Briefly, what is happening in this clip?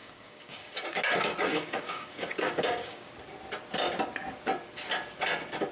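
Small sheet-metal parts of an RV furnace's burner housing clinking and scraping as they are fitted by hand: irregular clusters of sharp metallic clicks.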